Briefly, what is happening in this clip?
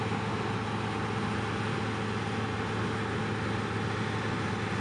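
Claas Lexion 560 combine harvester running under load while threshing windrowed grass for seed: a steady engine drone with a steady higher whine over the rush of the threshing works.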